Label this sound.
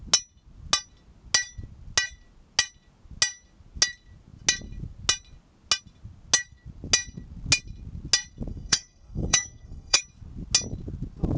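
hammer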